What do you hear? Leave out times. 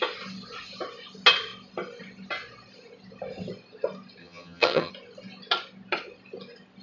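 Wooden spatula stirring chicken pieces in a large cooking pot, knocking and scraping against the pot in irregular clacks.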